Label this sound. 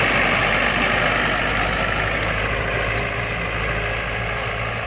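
tractor engine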